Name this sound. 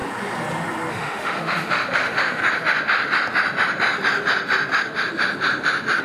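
model locomotive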